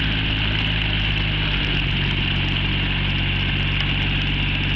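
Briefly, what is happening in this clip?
Kubota ZL2002DT diesel tractor running steadily under load as it pulls a rotary tiller through a flooded rice paddy.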